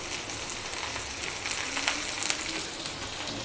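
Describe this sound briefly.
Sliced onions and freshly added chopped garlic sizzling in hot oil in a frying pan, a steady crackling fry with a few faint ticks.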